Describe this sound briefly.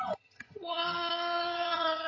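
A person's voice making two long drawn-out vocal cries for a toy train character. The first is higher.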